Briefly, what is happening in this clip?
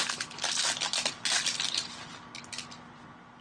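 Plastic wrapper of a Prizm basketball card pack being torn open and crinkled.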